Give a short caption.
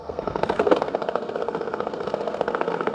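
Skateboard wheels rolling over smooth concrete, with a flat-spotted wheel clunking in a rapid, regular beat that quickens and slows with speed.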